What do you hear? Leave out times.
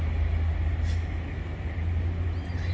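Steady low rumble of road vehicles.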